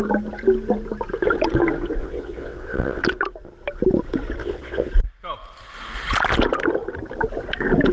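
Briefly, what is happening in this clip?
Swimmers splashing in a pool, with muffled gurgling and bubbling as the camera goes underwater. The splashes come in irregular bursts.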